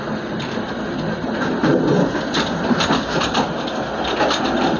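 Moving train's steel wheels rumbling on the rails, with irregular sharp clacks as they run over rail joints and switch points, heard from the rear cab.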